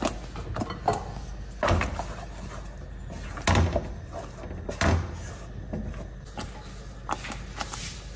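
About six separate knocks and clunks of a wooden spatula against a stainless steel saucepan as a thick tomato sauce is stirred, the loudest about one and a half, three and a half and five seconds in.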